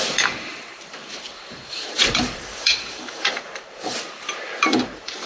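Combination wrench clinking against bolt heads and the cast-iron housing of a tractor's power shift control valve as it is fitted and turned: a handful of sharp metallic clicks and knocks at irregular intervals, the loudest a little over two and a half seconds in.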